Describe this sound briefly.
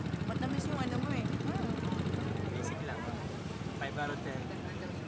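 Road traffic.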